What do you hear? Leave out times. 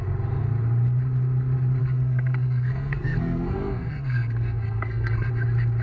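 Side-by-side UTV engine running as it is driven along a bumpy dirt trail, its pitch shifting up and down with the throttle.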